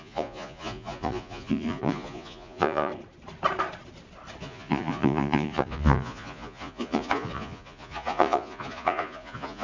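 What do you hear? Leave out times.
Hands handling small speaker parts on a wooden workbench: irregular knocks, clicks and scrapes of metal and wood, in bunches with short quieter gaps.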